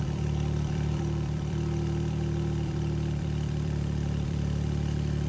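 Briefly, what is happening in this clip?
Porsche 992 Turbo S twin-turbo flat-six cold-starting through an Akrapovic titanium exhaust with link pipes.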